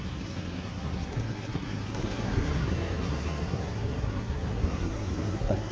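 Wind buffeting a small action camera's microphone outdoors, a steady rumbling rush with a faint hum of airport vehicles or aircraft under it. A single sharp knock near the end.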